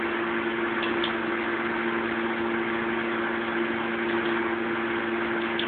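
Steady low electrical hum of two tones over an even hiss, with a few faint, scattered clicks.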